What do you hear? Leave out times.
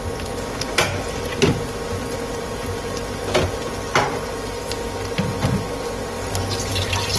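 Chopped garlic frying in a little oil in a wok.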